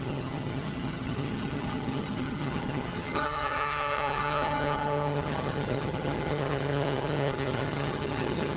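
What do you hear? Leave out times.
CC206 diesel-electric locomotive accelerating past with its engine running steadily.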